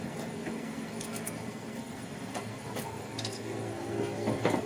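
A lathe's four-jaw chuck being adjusted with a chuck key: scattered metallic clicks and knocks of the key and jaws on the steel differential spider shaft, with a louder clatter near the end. A steady workshop machine hum runs underneath.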